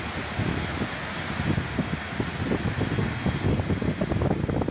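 Floodwater of a flash flood rushing in a loud, steady roar, with uneven low rumbling running through it.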